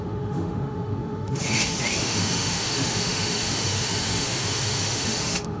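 Cordless drill spinning up about one and a half seconds in with a quick rising whine, then running steadily at speed as a small bit drills into a carved wooden fish decoy, stopping abruptly near the end.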